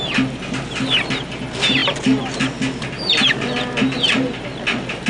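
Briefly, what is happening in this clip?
Chickens squawking and clucking over and over, in short cries that fall in pitch, under a low, even pulsing.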